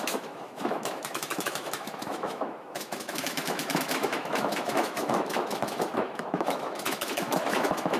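Paintball markers firing reball rounds in rapid strings of sharp pops, several shots a second, with brief pauses about a half and two and a half seconds in.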